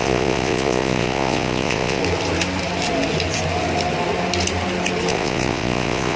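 Dry bean pods snapping now and then as they are shelled by hand, a few sharp clicks over a faint outdoor background in which a bird calls softly.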